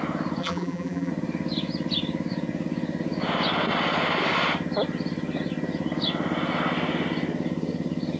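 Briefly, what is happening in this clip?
Outdoor background sound.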